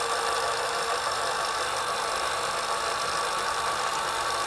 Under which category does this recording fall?
Sound effects > Objects / House appliances